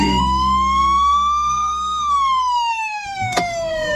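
Police car siren wailing: one tone rising for about two seconds, then falling slowly. A sharp click comes near the end.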